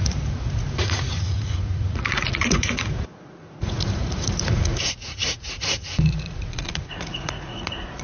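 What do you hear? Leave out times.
Close-up food-preparation sounds from a run of short shots: soft clicks and crackles as skins are peeled off steamed beans, and scraping and mashing of bean paste with a silicone spatula. The sound changes abruptly at several edits, over a low steady hum.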